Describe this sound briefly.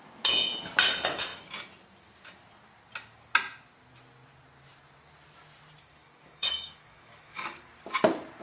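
A 3-pound hammer striking the back of a rusted brake rotor stuck to its hub: sharp metallic clanks that ring. A few scattered blows come early.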